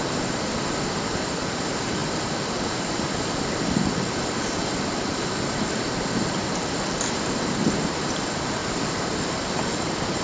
Sankey Valley Park, Old Hall. - Wind Underneath A Viaduct At 5am
The Wind underneath the Liverpool - Manchester train line viaduct in Sankey Valley Park, Old Hall, Warrington.
Great Sankey, Warrington, UK, October 2009